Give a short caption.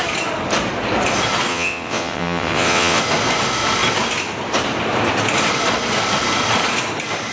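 Food-factory production line running: conveyor belts carrying rice-burger patties make a steady, loud mechanical clatter and whir.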